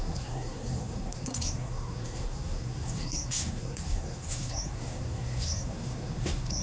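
Nestling birds giving faint, thin, high peeps: short rising chirps repeated several times from about three seconds in, with one sharp click near the middle, over a low steady hum.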